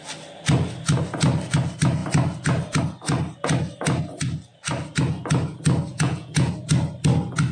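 Stone pestle pounding fresh leaves in a granite mortar: a steady series of dull thuds, about three a second, starting a second or so in.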